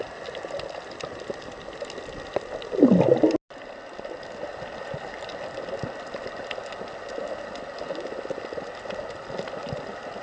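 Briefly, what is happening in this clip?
Underwater sound picked up by a compact camera sealed in a waterproof case.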